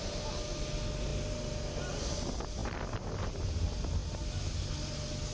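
Ferry engines running with a steady low hum, under a rushing of wind on the microphone and storm waves surging against the quay.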